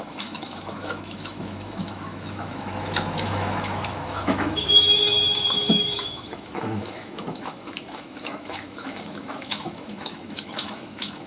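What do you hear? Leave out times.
People eating rice and fish curry by hand: wet chewing and lip smacks with many small clicks, and fingers squelching through rice on steel plates.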